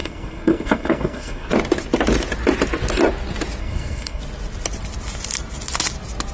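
Screwdrivers clicking and knocking against the plastic insert of a tool organizer as they are set in and lifted out, about half a dozen sharp clicks over a few seconds. Near the end, a faint rustle of the plastic sleeve around a small voltage-tester screwdriver as it is handled.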